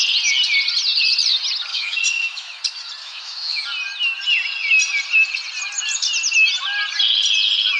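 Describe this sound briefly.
Several songbirds chirping continuously, with many quick, overlapping calls and trills.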